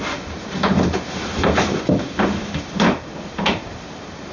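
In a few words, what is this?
wheelie bin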